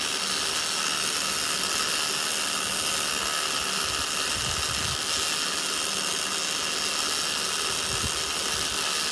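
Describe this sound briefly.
Tattoo machine running steadily as its needle lines a band tattoo on a forearm, an even hum with a hiss over it.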